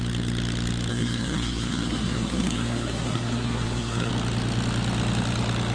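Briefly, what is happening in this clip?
P-51D Mustang's Packard Merlin V-1650-7 V12 engine and propeller running steadily at low power while taxiing, a deep, even drone with no revving.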